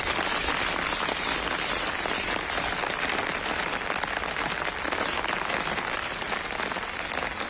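Steady rain drumming on an open umbrella held just overhead: a dense spray of fine drop hits, a little heavier in the first few seconds and then easing slightly.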